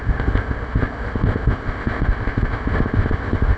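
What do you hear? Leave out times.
Bicycle towed by a dog, rolling fast over a bumpy forest dirt trail: continuous tyre noise with frequent irregular rattles and knocks from the bike and its handlebar-mounted camera.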